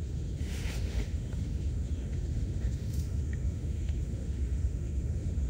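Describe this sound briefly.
Outdoor ambience: a steady low rumble of wind on the microphone.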